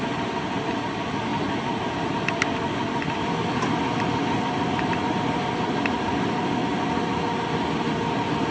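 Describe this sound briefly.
A steady machine-like hum: several held tones over a constant hiss, unchanging throughout.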